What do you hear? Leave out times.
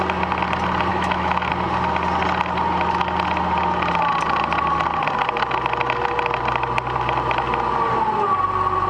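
Old farm tractor's engine running as it drives.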